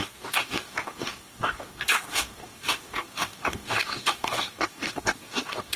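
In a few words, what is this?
clicks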